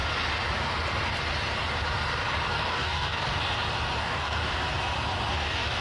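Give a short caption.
Boeing 747-400F's four jet engines running steadily on the ground: a constant rumble and hiss that holds at one level throughout.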